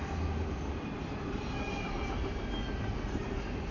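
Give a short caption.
Double-stack intermodal well cars rolling steadily past: a continuous rumble of steel wheels on the rails, with thin high wheel squeals drifting in pitch above it.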